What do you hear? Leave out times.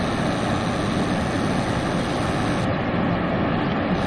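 Steady roar of the American Falls at Niagara, water pouring over the brink.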